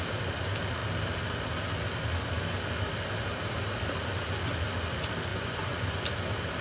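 Steady mechanical hum and hiss, strongest low down, with a few faint clicks in the second half.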